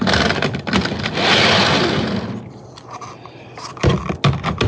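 Plastic model train cars being handled on the track: light clicks and knocks, a scraping slide lasting about a second, then a few sharp clicks near the end.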